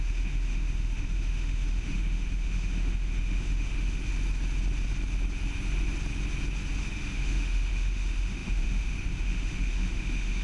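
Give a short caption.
A car driving at a steady pace: constant engine and road noise with a heavy low rumble under it.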